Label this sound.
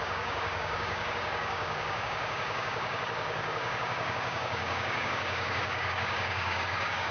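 motorcycle engine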